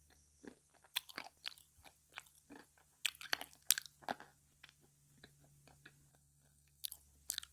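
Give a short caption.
Close-miked chewing and crunching of blue Uzbek edible clay.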